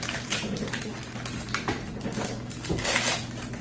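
Rustling and crinkling of toy packaging being handled, with small clicks and taps, and a louder rustle about three seconds in.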